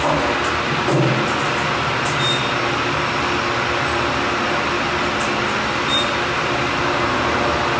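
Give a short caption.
Kone EcoDisc machine-room-less traction elevator car travelling down, a steady hum inside the cab.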